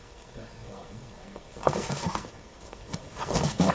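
Comic books being flipped through by hand in a cardboard box: a brief rustle of covers sliding past each other about two seconds in, then a few light taps near the end.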